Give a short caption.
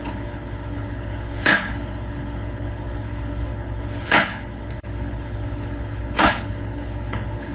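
Kitchen knife and hands working a dragon fruit on a plastic cutting board.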